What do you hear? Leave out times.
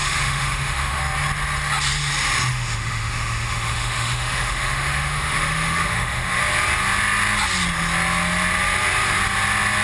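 Ford Escort RS Cosworth's turbocharged 2.0-litre four-cylinder engine pulling hard on track.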